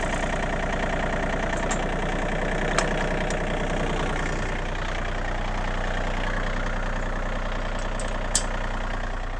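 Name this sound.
tractor engine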